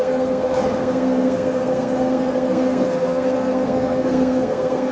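Tea-processing machinery running with a steady hum, a lower tone in it dropping out briefly about every second and a half.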